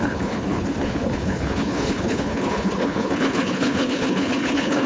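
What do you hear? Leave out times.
Narrow-gauge Px48 steam locomotive under way, heard from its front end: a loud, steady running noise of the engine working and the wheels on the rails.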